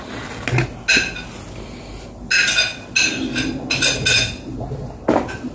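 Hard plastic casing of a Narada VRLA battery clacking and clicking as it is handled, a run of sharp knocks that comes in clusters with short gaps between.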